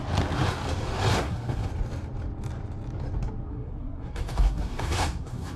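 Cardboard presentation box being opened by hand: its lid rustles and scrapes as it is lifted and folded back, with a thump about four and a half seconds in.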